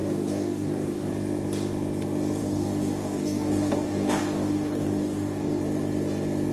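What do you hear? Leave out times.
Steady electric hum of aquarium equipment such as an air pump or filter, holding one even pitch with overtones.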